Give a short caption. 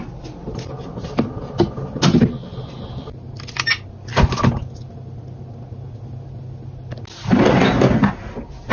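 A string of knocks, clicks and rustles from household things being handled, such as plastic storage boxes pushed onto a fridge shelf and food tipped into a blender jug.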